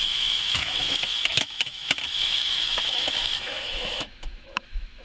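Arcade claw machine running: a steady mechanical whir as the claw moves for about three and a half seconds, then stops, with several sharp clicks along the way and near the end.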